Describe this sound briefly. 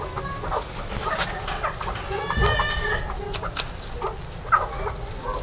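Birds calling in an aviary: scattered short calls.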